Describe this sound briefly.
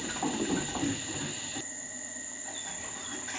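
Crickets calling in a steady, high-pitched drone.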